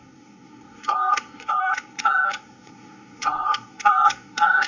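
Western Electric Trimline telephone's touch-tone keypad dialing digits 4-5-6 then 7-8-9. Six short two-tone beeps, about half a second apart, in two runs of three with a pause of about a second between the runs, over a faint steady hum.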